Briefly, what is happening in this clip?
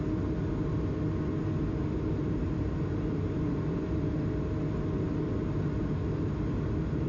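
Steady cabin drone of an Airbus A220 in flight, heard inside the cabin beside the wing: the hum of its Pratt & Whitney PW1500G geared turbofan engines and rushing airflow, a low rumble with a few steady tones over it, unchanging throughout.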